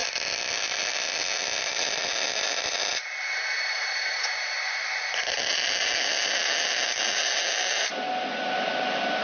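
Electric arc welding on a Dana 60 axle housing: two welding runs of about three seconds each, a steady crackling hiss that stops for about two seconds between them.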